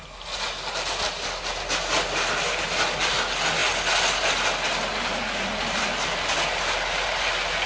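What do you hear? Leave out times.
Lego City 60197 passenger train running on plastic track: a steady rolling, rattling noise from its wheels and motor.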